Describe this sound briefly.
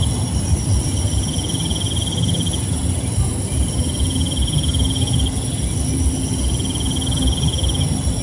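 Night insects chirping.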